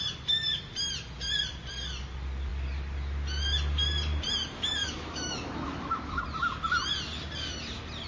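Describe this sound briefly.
Harsh, loud bird screams repeated in bursts of several at a time, from a fight in which a large-billed crow attacks a male Asian koel; the screaming is the koel in distress.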